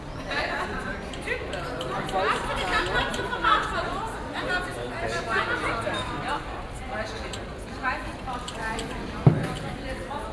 Aarau, Kirchplatz, Abendstimmung, Schweiz - Kirchplatz abends
Still the same evening stroll, place in front of the church, the church bells toll a quarter to nine. In front of the 'Garage' people are chatting.
28 June 2016, 20:40